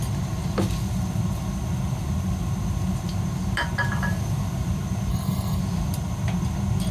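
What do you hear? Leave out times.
Water dripping irregularly from a boiler drain valve's spout into a plastic bucket of water.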